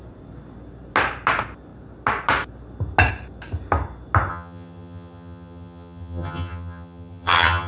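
Tableware being set down: a plate and bowls knocked and clinked onto a wooden cutting board and countertop in a string of sharp knocks. Near the end a stainless steel saucepan is set on a gas stove's grate with the loudest clank.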